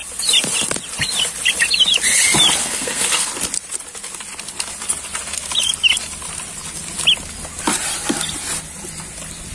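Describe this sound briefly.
Domestic chickens clucking, with short high chirps now and then and scattered clicks and rustles as they move about in the feed.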